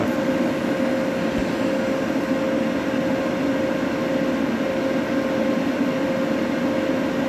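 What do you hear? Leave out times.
Steady machine hum with a constant mid-pitched tone, unchanging throughout.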